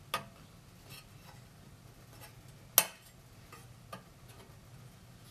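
Metal soundbar wall-mounting bracket being handled and turned over, giving a few light metallic clinks and knocks. The loudest knock comes about three seconds in.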